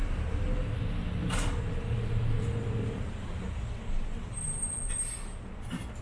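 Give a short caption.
City bus engine running as the bus drives, heard from on board, with scattered rattles and knocks.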